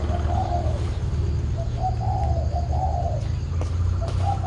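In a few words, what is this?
dove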